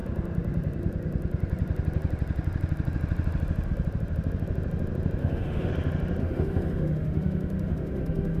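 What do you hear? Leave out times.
Royal Enfield Classic 350's single-cylinder engine running under way, its exhaust heard steadily.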